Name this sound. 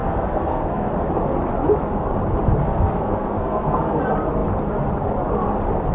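running water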